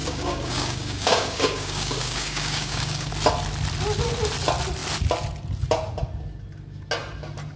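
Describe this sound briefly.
A thin black plastic bag crinkling and rustling as it is pulled open by hand.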